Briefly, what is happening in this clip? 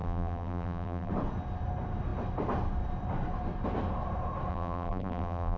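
Running sound of a JR East E129-series electric train, motor car KuMoHa E128-114, at speed. A steady rumble carries a constant whine.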